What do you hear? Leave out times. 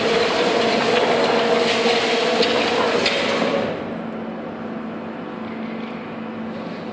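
Tunnel boring machine cutterhead turning at breakthrough: a steady mechanical hum with grinding and frequent crackles and knocks of breaking concrete and falling debris.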